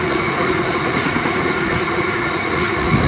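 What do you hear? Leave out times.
Class 60 diesel locomotive passing at speed with a long train of empty box wagons.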